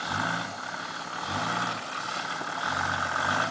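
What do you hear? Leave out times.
Toyota Land Cruiser's engine running at low speed as it crawls over rocky ground, with about four short rises in revs.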